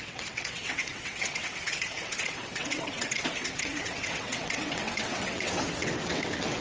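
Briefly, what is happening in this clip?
A congregation making a rainstorm with their hands.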